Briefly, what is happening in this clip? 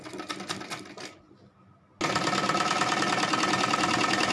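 Domestic sewing machine stitching a folded fabric waistband.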